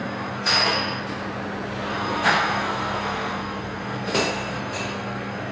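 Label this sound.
denester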